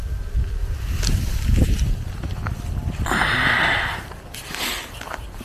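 Footsteps of a person walking on a frosty paved path, over a steady low rumble on a handheld camera's built-in microphone. A short hiss comes about three and a half seconds in.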